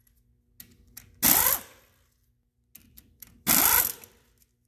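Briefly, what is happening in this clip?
Cordless power driver with a socket extension backing out the 9/16-inch bolts of a Ranger pump's drive-side end plate.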